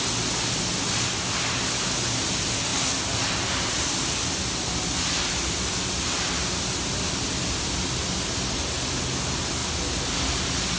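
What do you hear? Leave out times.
Steady rushing air noise with a faint low hum, from a large pedestal fan running in the shop.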